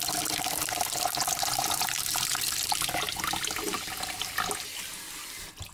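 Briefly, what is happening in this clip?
Shower water running steadily.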